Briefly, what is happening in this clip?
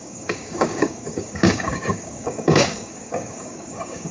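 A cardboard box of wheelbarrow parts being handled and set down: several dull thumps and knocks.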